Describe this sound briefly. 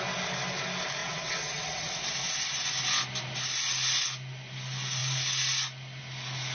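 Wood lathe running with a steady motor hum while a turning tool cuts into the face of a spinning wooden plate blank, a continuous scraping hiss of wood being shaved.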